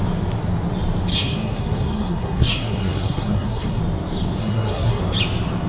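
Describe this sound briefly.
A small bird chirping.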